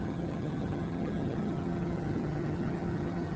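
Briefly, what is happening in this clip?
Light aircraft's engine and propeller heard from inside the cabin in level cruise: a steady drone with a constant hum at several pitches.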